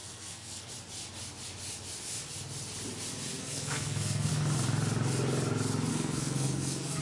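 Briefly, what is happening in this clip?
Hand sanding on wood.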